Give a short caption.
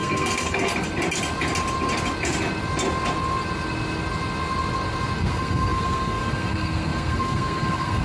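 Hyundai propane forklift engine idling steadily.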